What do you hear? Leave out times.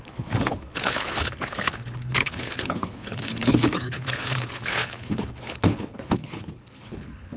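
Groceries being packed from a plastic bag into a cooler in the back of an SUV: rustling, with knocks and clunks of cans and jars.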